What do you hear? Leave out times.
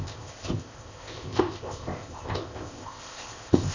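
Scattered clacks and knocks of hand work on the metal fittings and aluminium framing inside an empty box-truck body, about a dozen sharp hits at irregular intervals.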